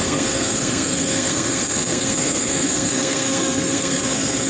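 TIG welding arc burning steadily on a steel frame joint at a fairly high current: an even hiss with a faint constant tone underneath.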